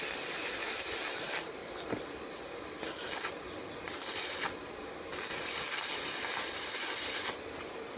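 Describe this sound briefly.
Stick (manual arc) welding on a steel LPG tank.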